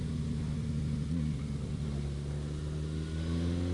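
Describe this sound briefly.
Suzuki GSX-S1000F's inline-four engine heard from the saddle while riding.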